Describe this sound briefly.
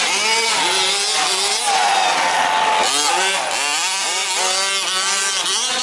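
Several 1/5-scale petrol RC trucks racing, their small two-stroke engines revving up and down and overlapping without a break.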